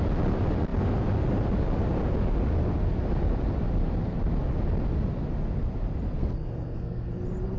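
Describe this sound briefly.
Honda CBR1000RR Fireblade's inline-four engine under way at speed, with a Yoshimura exhaust.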